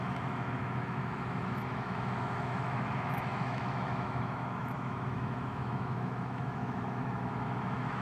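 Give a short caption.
Claas Dominator 108 combine harvester running steadily while harvesting wheat: a continuous engine and machinery drone with a constant low hum.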